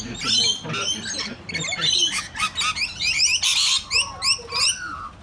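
Rainbow lorikeets chattering and screeching: a busy run of short, quick high chirps, with one loud harsh screech about three and a half seconds in.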